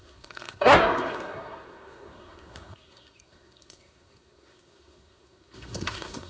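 A single artillery blast about half a second in: a sharp crack followed by a long rumble that dies away over about two seconds. Near the end, footsteps on rubble and gravel.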